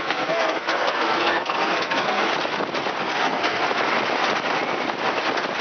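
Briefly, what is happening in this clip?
Wooden roller coaster train running along its track, heard from a seat in the train. A steady rattling, rushing noise comes from the wheels on the track and the air rushing past.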